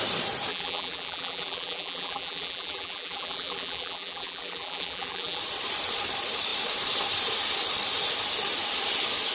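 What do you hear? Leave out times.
Electric wood lathe running with a steady hum.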